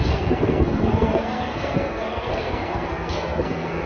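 Wind buffeting the microphone: an irregular low rumble, with a few louder gusts about a second in.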